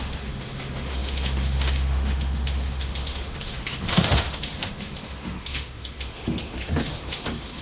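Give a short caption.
Knocks, bumps and rattles of a drain pipe-camera reel cart and its monitor case being wheeled and carried into a basement, over a steady hiss.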